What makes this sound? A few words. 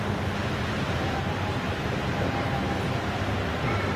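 background noise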